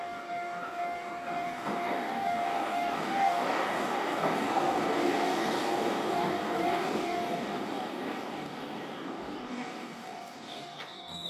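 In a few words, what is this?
level crossing bell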